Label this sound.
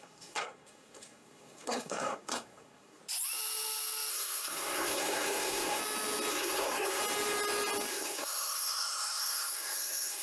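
angle grinder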